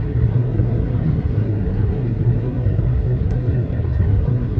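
Steady low rumble of a car's engine and road noise heard from inside the cabin while driving, with a couple of faint clicks near the end.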